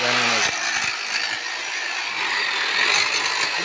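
Corded electric demolition hammer running, its chisel bit hammering steadily into hard, gravelly soil beside a concrete wall, with a few sharper knocks as the bit strikes stones.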